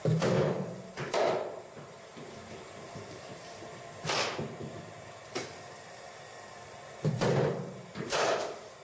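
Sharp knocks of cricket balls in indoor nets: the bowling machine firing balls and the ball striking the bat, about seven knocks, several coming in pairs about a second apart, each with a short echo in the hall.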